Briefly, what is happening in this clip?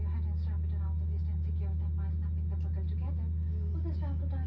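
Steady, loud low drone of an airliner cabin, with a voice talking over it throughout.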